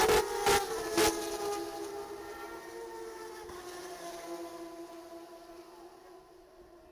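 Turismo Carretera race car's straight-six engine passing and receding, its note falling in pitch and fading away. Three loud sharp cracks come in the first second and a half.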